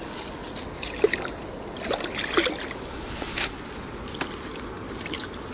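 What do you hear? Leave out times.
Water splashing and dripping, with the wet mesh of a landing net being handled, as a carp is freed from the net into shallow water; a few short, scattered splashes over a steady low background.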